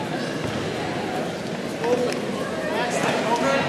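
Overlapping voices of spectators and coaches talking and calling out in a large gym hall, none of it clear enough to make out words.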